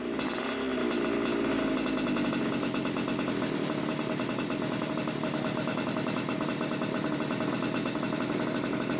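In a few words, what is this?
kart engine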